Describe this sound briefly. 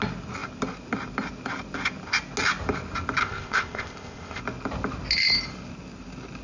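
Small metal spoon scraping and clicking against the inside of a miniature steel wok, spreading oil.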